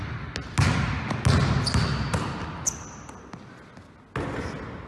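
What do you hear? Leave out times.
A basketball being dribbled hard and fast on a sports-hall floor, each bounce echoing in the large gym. Now and then there is a brief high squeak of sneakers on the court.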